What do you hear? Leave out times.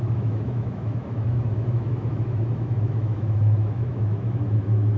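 Steady low machine hum with a rushing of air over it: a paint spray booth's ventilation system running.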